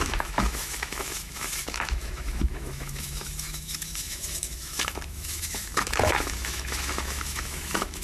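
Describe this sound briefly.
Hands crushing and crumbling reformed gym chalk blocks, soft powdery black and crunchier gray, over loose chalk dust.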